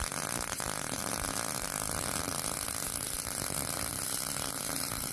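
Electric arc welding a grade 8 steel bolt onto a car wheel lock: the welding arc gives a steady, loud crackling sizzle.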